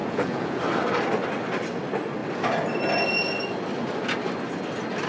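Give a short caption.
Grain hopper wagons rolling slowly past: steel wheels rumbling and clicking over rail joints.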